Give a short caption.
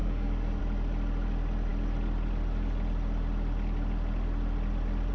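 Compact utility tractor's engine idling steadily, heard close up as a low, even drone.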